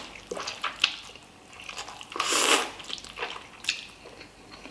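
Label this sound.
noodle slurping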